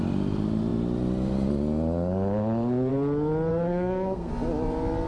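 Triumph Daytona 675's inline-three engine accelerating: its note holds for a moment, then climbs smoothly through the revs in one long rising sweep. About four seconds in, the revs drop sharply and then hold steady.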